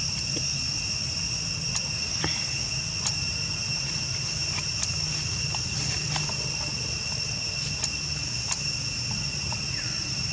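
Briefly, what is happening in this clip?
Steady outdoor insect drone, two high held tones, over a low rumble.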